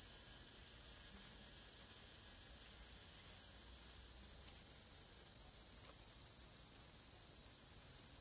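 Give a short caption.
Insects buzzing: a faint hum with light repeated chirps.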